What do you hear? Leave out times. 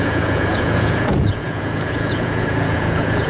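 Citroën Xantia car running at low speed and stopping on a dirt lane, with a steady engine hum.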